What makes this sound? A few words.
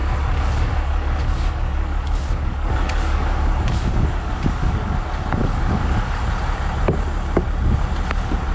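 engine idling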